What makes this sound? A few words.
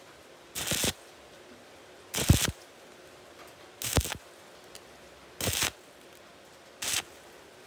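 arc welding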